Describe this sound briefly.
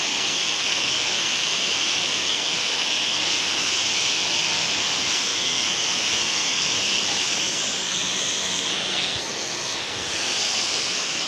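Water pouring over a low concrete weir and churning in the pool below: a steady rushing of falling water.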